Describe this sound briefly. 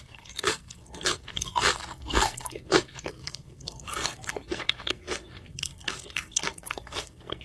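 Close-miked chewing of crunchy Korean fried chicken.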